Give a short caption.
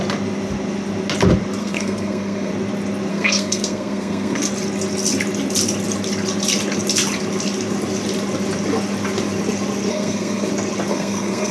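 Bathroom tap running steadily into the sink over a steady low hum, with a few sharp knocks and clinks.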